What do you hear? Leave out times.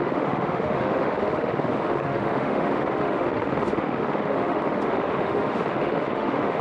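Helicopter running steadily: a constant engine and rotor noise with a steady low hum underneath, unchanging in level.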